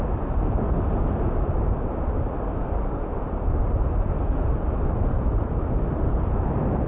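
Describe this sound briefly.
Steady rush of Black Sea surf breaking and washing up the beach, still rough after a storm, mixed with wind buffeting the microphone.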